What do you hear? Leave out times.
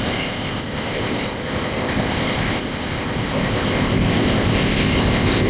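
Freight wagons of a mineral sands train rolling past, their wheels rumbling over the rails with a high, thin wheel squeal held through much of the passage.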